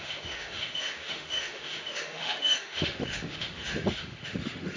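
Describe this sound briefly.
Indistinct voices of people in the background.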